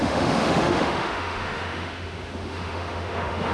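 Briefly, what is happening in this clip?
Mediterranean sea waves washing onto the rocky shore, the surf swelling and ebbing several times.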